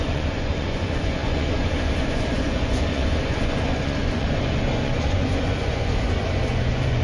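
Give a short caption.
Volvo B9TL double-decker bus's six-cylinder diesel engine pulling under load, heard from the upper deck as a steady low drone with road rumble.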